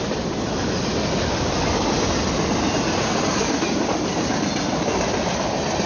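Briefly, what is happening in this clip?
Freight train of open-top hopper cars passing close by: steel wheels running on the rails, a steady, loud noise with no let-up.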